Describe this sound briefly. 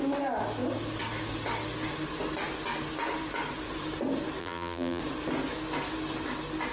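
Wooden spoon stirring and scraping food frying in oil in an aluminium pot, a steady sizzle with repeated small knocks of the spoon against the pot.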